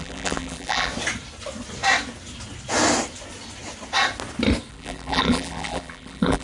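Domestic pigs grunting in short calls about once a second, the loudest and deepest ones in the second half.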